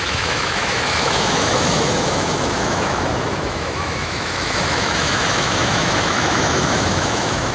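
Black Sea surf breaking and washing up onto a pebble beach: a steady rush of water that swells twice as waves come in.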